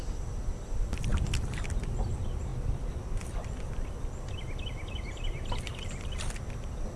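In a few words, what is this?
fishing cast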